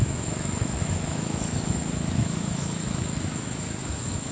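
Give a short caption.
Insects trilling steadily on one high, unchanging note, with a low, uneven rumble of wind on the microphone underneath.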